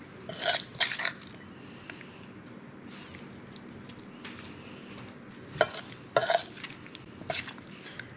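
Serving utensils scraping and clinking against dishes as dressed salad is lifted and plated, in a few short bursts about a second in and again around six seconds in.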